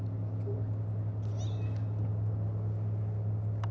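Steady low electrical hum, with a short, high, wavering meow about one and a half seconds in and a brief falling squeak near the end.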